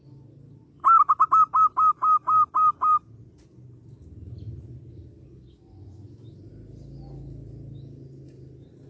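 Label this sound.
zebra dove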